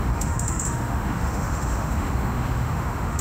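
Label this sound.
bird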